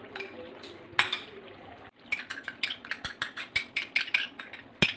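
Metal spoon clinking and scraping against a small glass bowl as cream is spooned out: a few separate clinks, then from about two seconds in a quick run of taps at about five a second, ending with a sharper clink near the end.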